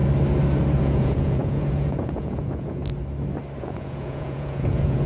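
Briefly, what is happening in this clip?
Car engine and tyre noise heard inside the cabin while driving on a highway: a steady drone with a strong low hum.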